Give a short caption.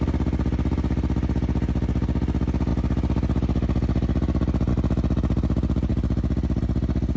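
Honda CBR250RR parallel-twin engine through an Akrapovič carbon slip-on silencer.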